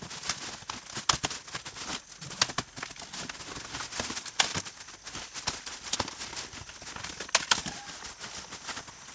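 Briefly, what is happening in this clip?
Irregular clacking and knocking: many short, sharp impacts at an uneven pace, some louder than others.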